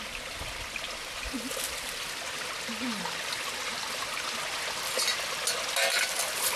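Small stream of water running steadily, a light trickling rush. Near the end come a few sharp clinks and knocks as a metal pot is set down among the stones at the water.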